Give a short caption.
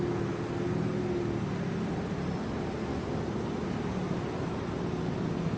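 A car driving, heard from inside the cabin: a steady engine hum over road and tyre rumble.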